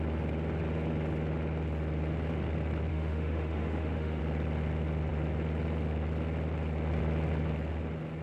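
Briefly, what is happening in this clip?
The RC Tiger Moth's de Havilland Gipsy Major engine sound, a steady propeller-aircraft drone in flight.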